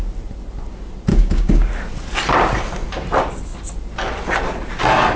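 Scattered soft taps and rustles of stencil work: a stiff-bristled stencil brush being loaded with paint and pounced, with materials being handled, in a few irregular bursts.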